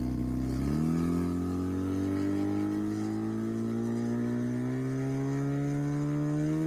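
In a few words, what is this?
car engine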